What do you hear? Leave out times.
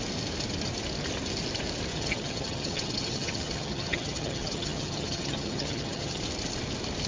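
Heavy rain falling steadily on a tent, an even rushing hiss.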